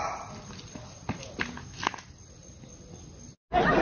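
Crickets trilling in one steady high note, with a few faint clicks and shuffles underneath. Near the end the sound cuts out for a moment and a much louder noisy sound takes over.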